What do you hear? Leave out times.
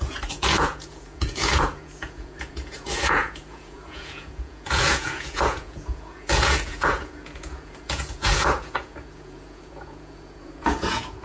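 Chef's knife slicing a red onion and knocking on a wooden chopping board.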